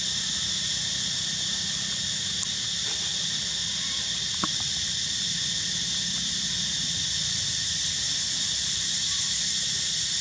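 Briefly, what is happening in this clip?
Steady, high-pitched drone of insects calling in chorus, with a low steady hum beneath and a few faint clicks.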